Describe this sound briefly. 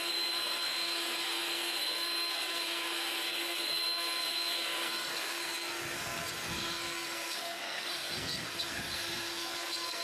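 CNC router spindle cutting wood while a vacuum cleaner pulls dust up through the machine's skirted dust shoe: a steady whine over a rush of air.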